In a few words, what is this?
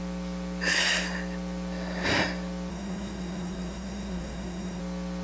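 gasp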